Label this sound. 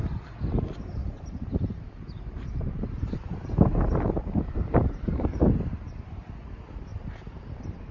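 wind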